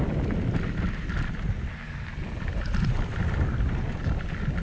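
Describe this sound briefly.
Wind rushing over the mountain bike's handlebar-mounted camera microphone as it rides down a dirt jump line, with tyres running on dirt and gravel. Frequent knocks and rattles come from the bike over bumps and jump landings.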